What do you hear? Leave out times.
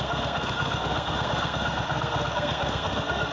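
Cub Cadet 1882's Kohler M18 air-cooled opposed-twin engine idling steadily, an even run of firing pulses with no change in speed.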